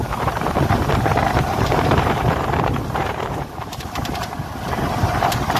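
Wind buffeting the microphone as a steady low rumble, with a vehicle's engine running underneath. The sound eases briefly around two-thirds of the way through.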